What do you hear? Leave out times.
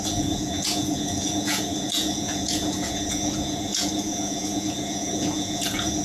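Eating by hand from a steel plate and bowl.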